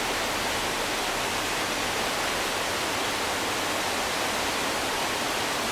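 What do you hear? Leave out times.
Steady rushing noise of a river, an even hiss with no breaks or changes.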